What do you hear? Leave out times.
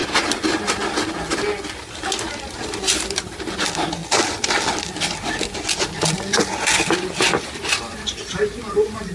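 Kitten scratching and digging in cat litter inside a plastic litter box.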